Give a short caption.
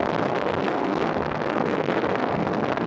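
Steady rush of wind across the microphone with road and running noise from a fire engine driving at speed.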